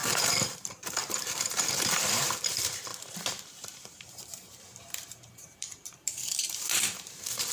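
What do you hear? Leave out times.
Cardboard and plastic packaging rustling and scraping as a light stand is pulled out of its long cardboard box, with irregular clicks and knocks from the box and the stand's parts.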